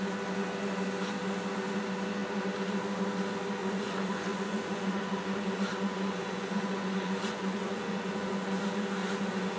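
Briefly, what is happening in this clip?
GOMACO slipform concrete paver running as it lays a slab: a steady machine drone with a strong low hum and several fainter steady tones above it.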